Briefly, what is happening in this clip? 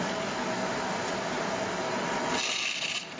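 Vertical double disc grinder running, its diamond-impregnated abrasive wheels grinding yttrium ceramic discs fed on a rotary carrier. It makes a loud, steady grinding hiss over a steady hum.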